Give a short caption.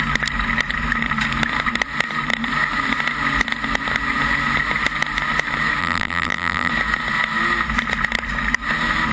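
Modified Production speedway car's engine running hard at racing speed, heard from inside the cockpit. The revs rise and fall a little through the turns.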